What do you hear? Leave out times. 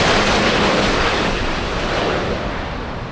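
Jet airliner passing low overhead on final approach to land.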